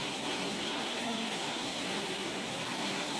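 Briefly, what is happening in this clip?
Steady fizzing hiss of baking soda and vinegar foam bubbling on a model volcano, the reaction still giving off gas.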